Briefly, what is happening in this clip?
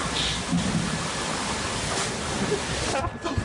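Buckets of ice water emptied over two people and splashing onto concrete.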